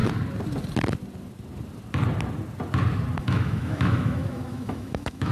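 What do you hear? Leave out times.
Basketball bouncing on a gym floor during play.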